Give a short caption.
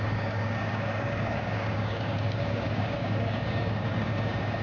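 Concrete mixer truck's diesel engine running steadily with a constant hum while the drum turns to discharge concrete down the chute.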